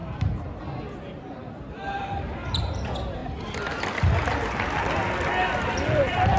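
A basketball bouncing on a gym's hardwood floor during a free throw. From about three and a half seconds in, the spectators' voices swell into cheering and shouting.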